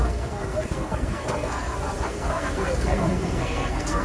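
Low rumble of an open-sided tourist tram riding along, with people talking in the background.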